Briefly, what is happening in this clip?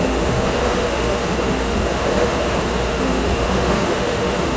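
Concept2 SkiErg's air-resistance flywheel whirring steadily, the whoosh rising and falling with each pull of the handles.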